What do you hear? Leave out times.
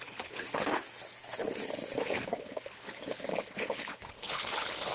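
Tap water running and splashing into a stainless steel sink and bowl while green onion stalks and leaves are rinsed and rubbed by hand. The splashing comes in many short, uneven strokes.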